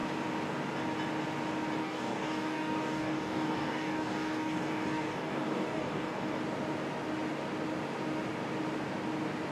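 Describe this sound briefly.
Fletcher 3100 Series roof bolter running, a steady mechanical hum that holds one even pitch.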